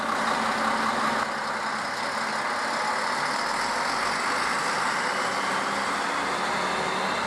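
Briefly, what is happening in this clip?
Two coupled DB class 650 Regio-Shuttle diesel railcars running their engines as they pull out of the station.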